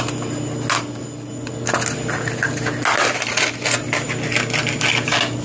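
Clear plastic parts case being handled and opened: a scattered series of sharp plastic clicks, the loudest about two and a half seconds in.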